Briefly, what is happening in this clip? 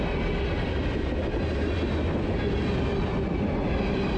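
Freight train cars rolling past close by: steel wheels clattering over the rails with a steady, loud rumble that keeps on without a break.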